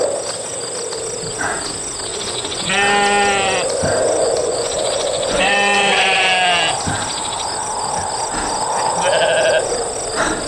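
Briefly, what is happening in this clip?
Crickets chirping in a steady, pulsing chorus.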